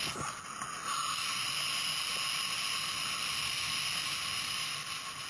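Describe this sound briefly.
Wind rushing over the microphone and tyres rolling on asphalt as an engineless soapbox gravity racer coasts downhill.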